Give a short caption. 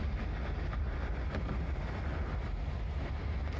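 Steady road and engine rumble heard from inside a moving car.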